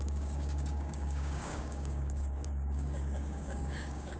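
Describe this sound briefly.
A motor boat's engines droning steadily under way at sea, heard from inside the wheelhouse, with water rushing and splashing against the hull and spray ticking on the windows.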